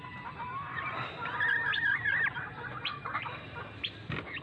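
Broody hen sitting on eggs in a straw nest, giving a wavering, warbling call for about a second and a half, with scattered short clicks around it.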